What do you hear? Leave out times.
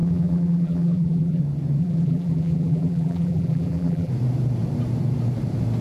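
Cabin noise of an Avro RJ100's Lycoming LF507 turbofan engines heard from a seat by the wing in descent.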